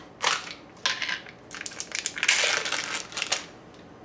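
A plastic seal being peeled and crinkled off a tub of vegan cream cheese, in several short crackly bursts. The longest and loudest comes about two and a half to three and a half seconds in.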